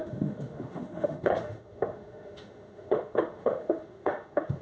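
A spatula stirring a wet, foamy slime mixture of glue and shaving cream in a glass bowl, giving short irregular knocks and scrapes against the glass that come faster about three seconds in.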